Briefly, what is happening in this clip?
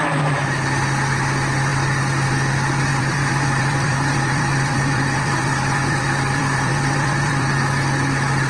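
Panasonic juicer-blender's motor running at full speed, blending guava pieces with sugar and water into juice.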